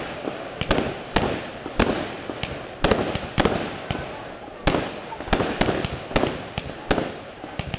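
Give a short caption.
Fireworks display.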